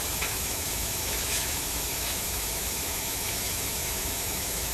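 Steady background hiss with no speech, with a couple of faint short ticks about half a second and one and a half seconds in.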